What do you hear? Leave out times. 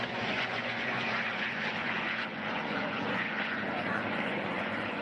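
Piston engines of two P-51 Mustangs and a P-47 Thunderbolt flying past in formation: a steady aero-engine drone with propeller noise.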